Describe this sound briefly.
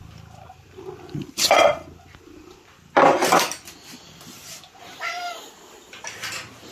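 Hungry house cats meowing while metal and ceramic food bowls clink as they are set down and moved.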